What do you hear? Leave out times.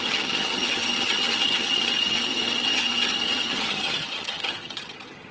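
Electric mixer grinder running at speed, blending yogurt, crushed ice and water into lassi, with a steady motor whine.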